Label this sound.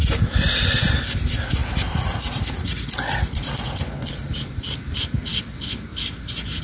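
marker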